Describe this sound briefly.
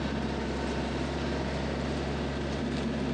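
Compact diesel tractor engine running steadily.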